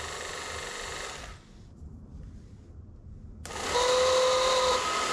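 VW Super Beetle fresh air blower motor bench-tested straight off a car battery through jumper leads: it runs with a whine, cuts out about a second in, then starts again about two seconds later. It restarts louder with a strong whine for about a second, then settles a little quieter, in keeping with a test of its two speeds.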